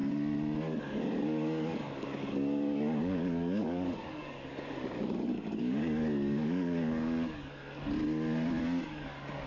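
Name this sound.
dirt bike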